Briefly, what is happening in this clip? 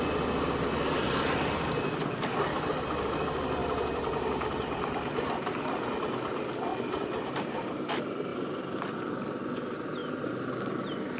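Hero Glamour 125cc single-cylinder motorcycle being ridden, engine running under steady wind and road noise heard from the rider's seat.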